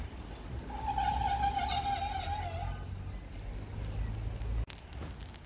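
A diesel train's horn sounds one long, slightly wavering note for about two seconds, over a low rumble that cuts off suddenly about four and a half seconds in.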